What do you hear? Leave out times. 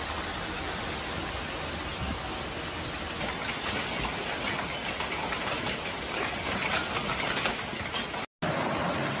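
A hailstorm: hail and heavy rain driven by strong wind, a dense, steady noise with no let-up. It is broken by three brief dropouts.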